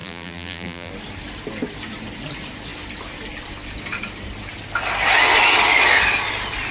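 Cordless drill run briefly with nothing in the bucket, a loud whir that starts suddenly about four and a half seconds in and fades over about two seconds as its whine falls in pitch while it spins down. A few dull knocks follow near the end.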